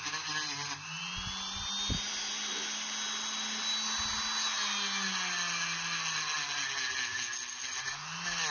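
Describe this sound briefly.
Dremel rotary tool running steadily, its small wheel polishing a die-cast metal model car body: a motor whine with a hiss of the wheel on the metal.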